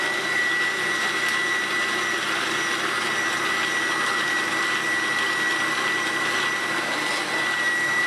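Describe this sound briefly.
Bosch food processor motor driving its citrus-press attachment while a lemon half is pressed onto the spinning reamer cone. It makes a steady, loud whirr with a constant high-pitched whine.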